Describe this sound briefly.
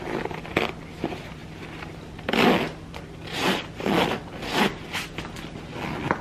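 Metal zipper on the front pocket of a nylon bucket bag being pulled back and forth in several short strokes, with nylon rustling. The zipper runs a little rough, and the owner thinks it may need waxing.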